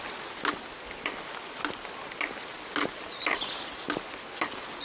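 A hiker's steady walking pace: about ten sharp, evenly spaced taps, roughly two a second. Faint bird chirps come in partway through and again near the end.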